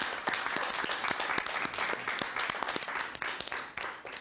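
Applause from a group of people, many hands clapping at once, dying away near the end.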